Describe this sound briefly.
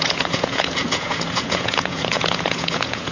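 Rain pattering in dense, irregular drops close to the microphone, with a faint steady low hum underneath.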